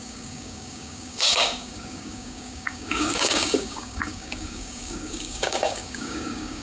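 A quiet room broken by a sharp double click, then a few faint scattered crunches and scrapes of footsteps on gritty debris.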